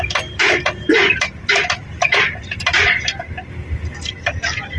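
Light clicks of metal on metal, a few a second, growing fainter after about three seconds, as a loosened 24 mm banjo bolt on a tractor's hydraulic pump pressure pipe is spun out by hand.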